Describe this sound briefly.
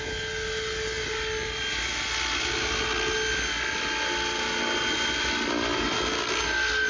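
Electric 800-size SAB Goblin RC helicopter with a three-blade tail rotor in flight: the whine of its rotors and motor rises and falls in pitch as it passes and manoeuvres.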